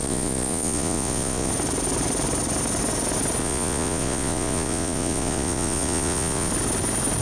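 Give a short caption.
Helicopter turbine and rotor noise heard from on board: a loud, steady drone with a high whine above it. The sound changes abruptly several times.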